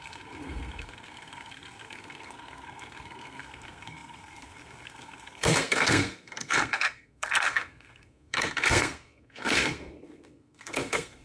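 Marantz 1810 cassette deck's piano-key transport controls and cassette door clunking, about six loud mechanical clunks in a row starting about five and a half seconds in. Before them the deck runs faintly with a thin steady tone playing.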